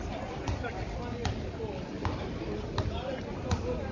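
Footsteps on stone paving at a steady walking pace, about one step every three-quarters of a second, under the chatter of passers-by in a busy pedestrian street.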